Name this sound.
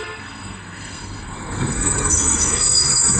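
garbage truck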